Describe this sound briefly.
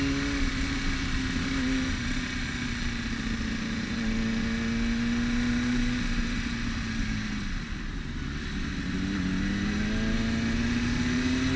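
Sport motorcycle engine heard from the rider's own bike while riding, with wind rumbling on the microphone. The engine note sinks slowly as the bike slows.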